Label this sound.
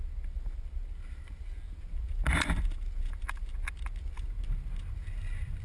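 skateboard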